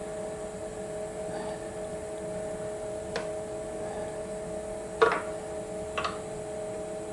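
A steady hum with three short clicks, about three and a half, five and six seconds in, the middle one loudest. The clicks come from a wrench turning the eccentric (offset) bushing on the CNC router's carriage to take the twist out of the router's tram.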